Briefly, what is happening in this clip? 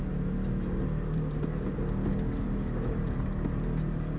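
Polaris RZR side-by-side's engine running under way on a rough rocky trail, its note rising and falling a little as the throttle changes, with faint knocks and rattles from the track.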